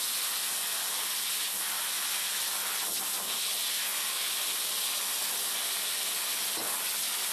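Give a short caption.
Abrasive blast cabinet in use: compressed air and grit hissing steadily from the blast gun.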